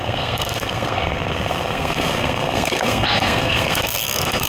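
Ice-fishing spinning reel being cranked steadily against a hooked walleye, its gears giving a fast, even ticking whir. A brief sharp sound about three seconds in.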